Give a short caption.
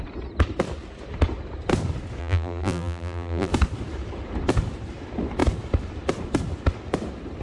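Fireworks display.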